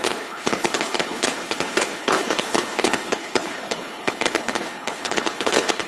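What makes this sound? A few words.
fireworks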